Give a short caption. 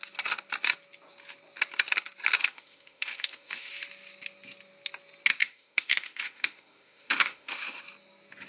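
Stiff clear plastic razor-cartridge packaging being cut with scissors and handled: irregular sharp clicks, snaps and crinkles of plastic, with a faint steady hum beneath.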